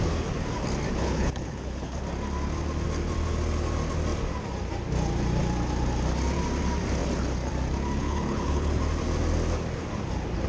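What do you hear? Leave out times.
Go-kart engine heard close up from the kart itself, revving up along the straights and easing off into the corners, the pitch rising and falling again and again.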